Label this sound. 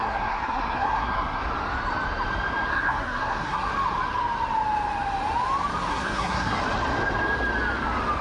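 police siren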